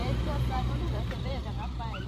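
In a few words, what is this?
truck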